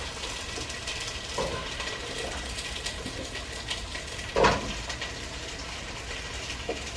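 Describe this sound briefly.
Vegetables frying in a pan, a steady sizzle, with a few short metal clinks of a utensil against the pan now and then.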